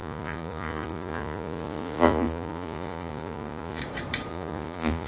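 Scattered light metallic clinks and ticks of a steel hex key and threaded insert being worked by hand into a plywood fence. The loudest clink comes about two seconds in, with another near the end.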